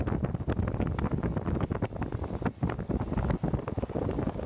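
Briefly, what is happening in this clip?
Wind buffeting the microphone of a camera held at an open window of a moving car, loud and gusty, over the rumble of the car on a gravel road.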